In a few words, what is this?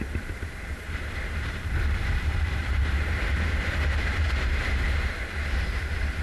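wind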